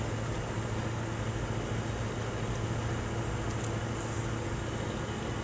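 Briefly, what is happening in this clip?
Scania R620's V8 diesel engine running at a steady, unchanging pitch, heard as a low drone from inside the truck's cab while driving.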